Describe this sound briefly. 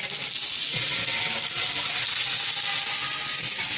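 Chicken and vegetable kabobs sizzling on a hot grill pan.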